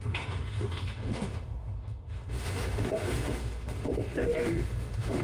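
Loose steel gym-machine parts and hardware clinking and clattering irregularly as they are handled in a cardboard parts box, with plastic wrapping rustling.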